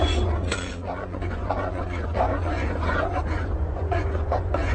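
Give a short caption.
Metal spoon stirring and scraping a thick paste in a shallow metal pan.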